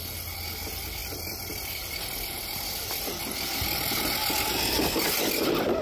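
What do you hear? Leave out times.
Toy remote-control car's small electric motor and gearbox whirring as it drives over grass, cutting out briefly several times.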